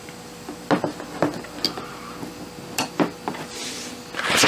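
Handling noise: scattered light clicks and knocks of a smartphone and the objects around it being moved on a table, with a louder clatter near the end.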